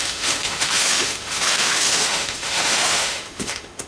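Tissue paper crinkling and rustling in uneven bursts as it is pulled off a wrapped box. It dies away about three seconds in, leaving a few faint clicks.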